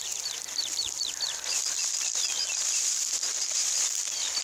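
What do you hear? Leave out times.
Footsteps swishing through tall grass.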